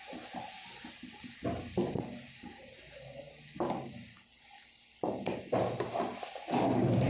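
A spatula stirring grated bottle gourd simmering in milk in a pan: irregular scrapes and a few sharp knocks against the pan, over a faint steady hiss from the bubbling milk, with a louder stretch of scraping near the end.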